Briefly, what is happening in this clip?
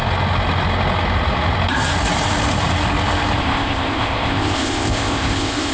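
Kubota M4 tractor's diesel engine idling at about 1000 rpm, driving a loader-mounted hydraulic rotary broom sweeper that brushes through loose gravel with a steady hiss of thrown stones over a low rumble and a steady hum.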